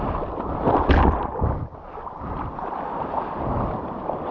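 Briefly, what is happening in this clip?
Water rushing and splashing around a surfboard, with wind buffeting the microphone of an action camera on the board.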